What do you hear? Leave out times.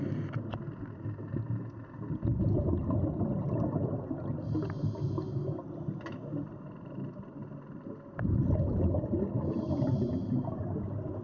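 Underwater recording.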